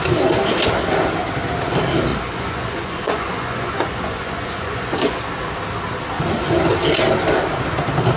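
Singer Heavy Duty 4432 sewing machine turned slowly by a hand crank, stitching a leather strap: quiet, scattered clicks from the needle mechanism, the sharpest about three seconds in.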